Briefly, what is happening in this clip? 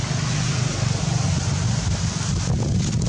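Wind buffeting the microphone: a loud, steady low rumble with hiss above it.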